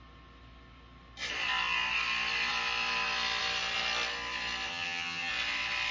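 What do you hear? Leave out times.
Diamond Max glass grinder's diamond bit grinding the edge of a piece of stained glass held in the bevel block attachment.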